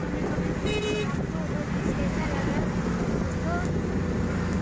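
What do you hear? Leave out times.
A vehicle's engine runs steadily, heard from inside the moving vehicle along with road noise.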